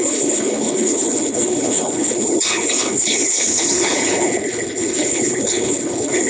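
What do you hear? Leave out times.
Metal spatula scraping and clanking irregularly against a steel wok as flat rice noodles are stir-fried, over a steady rushing noise.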